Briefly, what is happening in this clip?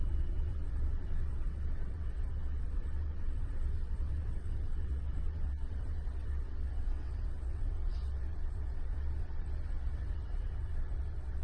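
Mercedes-Benz W124 E500's V8 engine idling steadily: a low, even rumble with a regular pulse.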